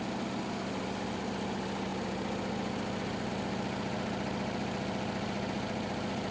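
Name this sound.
embroidery machine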